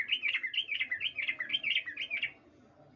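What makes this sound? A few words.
bulbul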